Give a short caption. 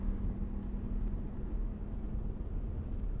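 Porsche 911 flat-six engine heard from inside the cabin at speed, its pitch rising and falling in long slow sweeps as the car accelerates and slows, over a loud low rumble of tyres and wind.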